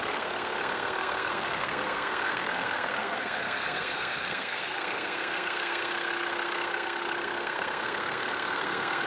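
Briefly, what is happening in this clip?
Go-kart engine heard from on board the kart, running hard through a racing lap, its note rising and falling with the throttle.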